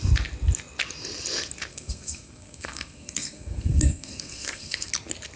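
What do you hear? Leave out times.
Close-up chewing and crunching of roasted clay: faint, crisp crunching clicks throughout.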